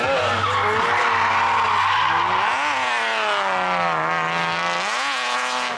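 Drift car's engine revving hard, its pitch climbing sharply and falling back about three times, with tyres squealing as the car slides.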